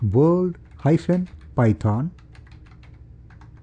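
Typing on a computer keyboard: a quick run of key clicks, clearest in the second half after the voice stops.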